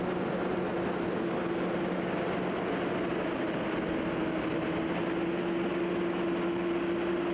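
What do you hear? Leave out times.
Sakpattana KM-D No.2 combine harvester, powered by a 220 hp turbo diesel, running steadily under load as it cuts and threshes rice. The sound is an even, loud machine drone with a deep hum and a thin high whine over it.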